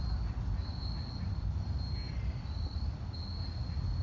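An insect chirping in short, high, single-pitched trills, repeating roughly once a second, over a faint low rumble.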